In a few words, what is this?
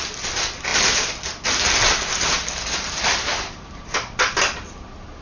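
plastic wrap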